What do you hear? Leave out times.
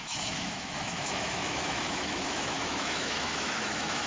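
A diesel-hauled passenger express passing at speed on the main line.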